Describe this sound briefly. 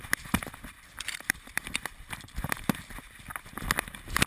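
A dog running with a GoPro HD Hero2 camera strapped to its back. The camera picks up a rapid, unbroken clatter of knocks and rubbing as each stride jolts it.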